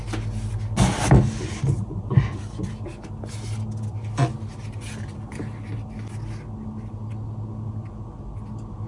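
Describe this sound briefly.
Hands handling football boots and their foam insoles.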